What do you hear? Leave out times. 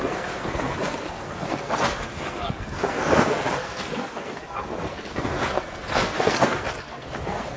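Wind buffeting the camcorder's microphone in irregular gusts, over small waves lapping in shallow sea water.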